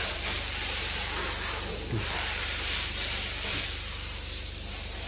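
A steady, even hiss with a low hum beneath it.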